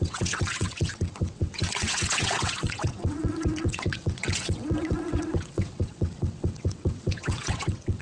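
Sounds of a small fishing boat on the water: a rapid, even pulsing of about six beats a second with water sounds, a short hiss about two seconds in, and two brief held tones a little later.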